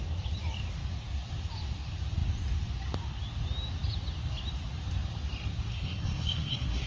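Outdoor ambience: steady wind rumble on the microphone, with birds chirping in short scattered calls and a single faint click about two and a half seconds in.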